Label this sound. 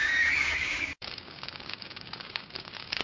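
siren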